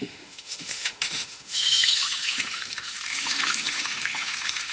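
Water pouring, starting abruptly about one and a half seconds in after a few light knocks, then running on steadily.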